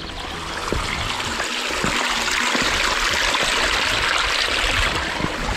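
Small hill stream running over stones, a steady rushing trickle that grows louder to a peak about three and a half to four and a half seconds in and then eases a little, with a few soft footsteps on stony ground.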